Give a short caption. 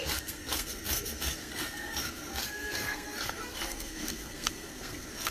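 A kitchen knife scraping the scales off a fresh croaker fish on a wooden cutting board.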